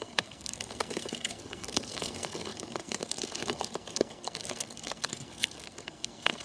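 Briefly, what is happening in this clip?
Birds feeding on scattered food: an irregular patter of pecking taps on a hard surface, with a few louder dull bumps.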